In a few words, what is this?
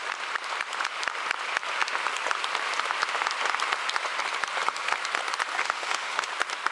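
audience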